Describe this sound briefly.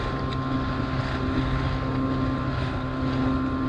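Outboard motor of an inflatable boat running at a steady speed, with water rushing along the hull and wind on the microphone.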